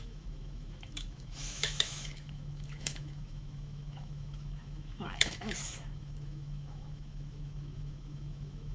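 Close-up eating sounds: chewing, with a few sharp clinks of metal cutlery against a ceramic plate, the clearest about five seconds in, over a steady low hum.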